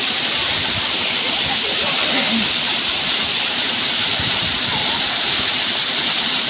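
Tall waterfall pouring into a rock pool, a steady, unbroken rushing of falling water.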